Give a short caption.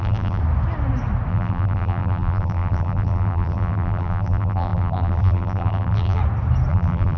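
Steady low rumble of wind buffeting an outdoor microphone.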